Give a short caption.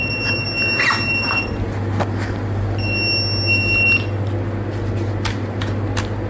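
A hand-held non-contact voltage detector sounds a steady high-pitched tone as it is run along a vacuum-cleaner power cord, signalling live voltage on the cord.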